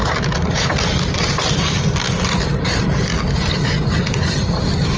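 Scissors cutting around a shape in drawing paper: a run of short, faint snips.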